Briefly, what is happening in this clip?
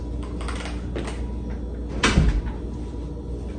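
A door being opened and pushed shut.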